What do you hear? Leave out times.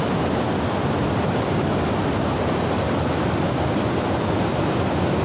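Masutobi Falls on the Katashina River, a short cascade over a rock step, pouring steadily into a pool: an even, unbroken rush of falling water.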